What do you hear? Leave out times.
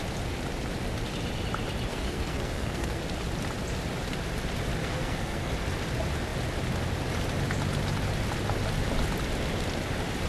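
Steady hiss of rain falling during a severe thunderstorm, with a few faint scattered drop ticks.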